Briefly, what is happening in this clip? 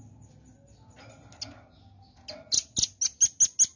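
Velvet-fronted nuthatch calling.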